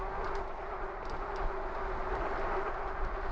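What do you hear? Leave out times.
Wind rushing over the microphone and tyre noise of an e-bike riding on a concrete sidewalk at about 20 mph, loud and steady.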